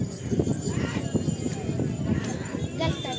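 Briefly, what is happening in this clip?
Men shouting and whooping to drive a pair of bulls dragging a heavy stone block over a dirt track, over a steady rumble of the block, hooves and running feet.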